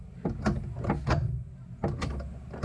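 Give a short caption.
Bimmerworld tunnel-mount shifter on a BMW E46 being worked through the gears, heard from under the car: a string of irregular metallic clicks and clunks from the shift rod and linkage.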